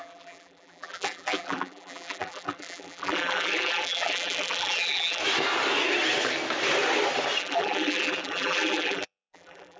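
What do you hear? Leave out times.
A cloth rubbing over the sheet-metal shell and pan of an antique sandwich toaster, with small knocks as the metal parts shift.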